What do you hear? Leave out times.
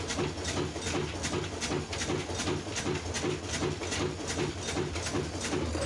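Old Ruston Hornsby diesel engine running steadily.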